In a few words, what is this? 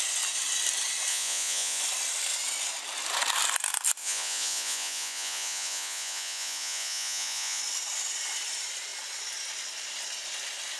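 toy train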